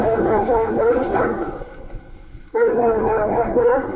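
A German shepherd barking nonstop behind a closed apartment door, with a steady whining tone held under the barks. The barking eases briefly a little past the middle, then comes back.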